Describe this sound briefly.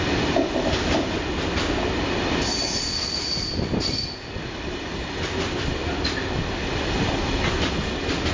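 Freight wagons loaded with rail rolling past at speed: a steady rumble and clatter of wheels over the track joints.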